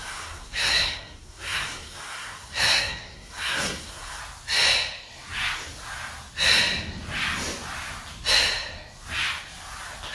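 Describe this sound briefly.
A woman breathing hard under exertion while holding a plank.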